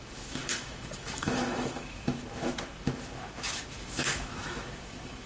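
Nylon paracord being handled and pulled tight into a knot: soft rustling and rubbing of the cord, with two sharp snaps, one about half a second in and a louder one a little past halfway.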